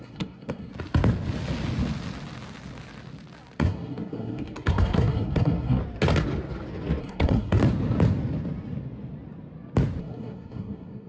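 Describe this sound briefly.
Professional fireworks display.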